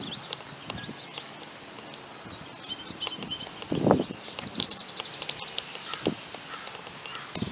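Birds chirping outdoors, with a rapid trill of evenly spaced notes about midway. A soft thump about four seconds in.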